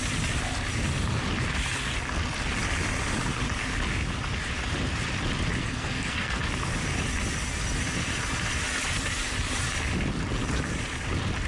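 Wind buffeting the camera microphone over the rumble of mountain bike tyres rolling down a dirt trail at speed: a steady, loud noise heavy in the low end.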